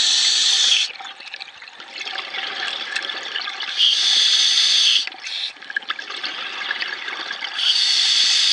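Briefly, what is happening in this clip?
Scuba regulator exhaust.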